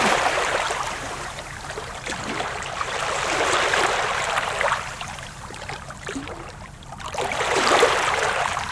Kalles gränd, Degerhamn, Sverige - Degerhamn small waves sandy beach.
Degerhamn, sandy beach small dynamic waves. Recorded with zoom h6 and Rode ntg3. Øivind Weingaarde.